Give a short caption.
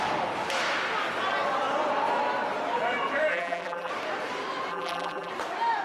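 Ice hockey game in an indoor rink: shouting voices of players and spectators, with sticks and puck striking the ice and boards in sharp knocks.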